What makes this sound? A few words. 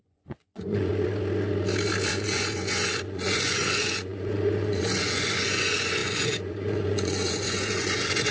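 wood lathe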